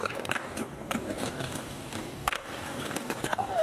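Skateboard wheels rolling on concrete, with repeated sharp clacks of boards hitting the ground scattered throughout. A voice calls out near the end.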